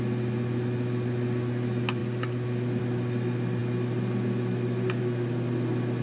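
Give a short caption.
Electric cake turntable motor humming steadily while a metal scraper smooths the cream on the spinning cake, with a few faint clicks.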